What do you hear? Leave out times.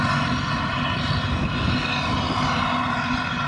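Claas Jaguar 950 forage harvester working under load while chopping grass: a steady engine drone with a high, even whine from the chopper and crop blower.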